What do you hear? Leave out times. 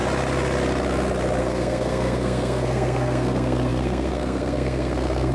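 Sonalika DI 750 tractor's diesel engine running steadily under heavy load, holding an even pitch as it pulls a disc harrow through ploughed soil.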